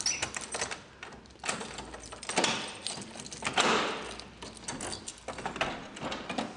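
A jumble of clicks, rattles and rustling from objects being handled, with louder rustling surges about one and a half, two and a half and three and a half seconds in.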